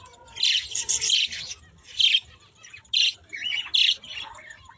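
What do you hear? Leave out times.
Budgerigars chattering.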